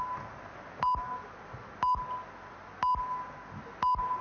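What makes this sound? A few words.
countdown beep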